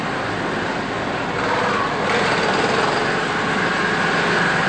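Steady background noise with a low hum and faint, distant voices.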